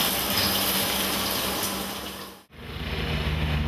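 Microwave oven running with a steady hum and fan hiss, which cuts off abruptly about two and a half seconds in. Road traffic with low engine rumble follows.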